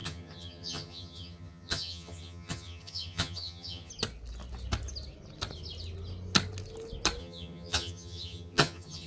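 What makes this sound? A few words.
knocking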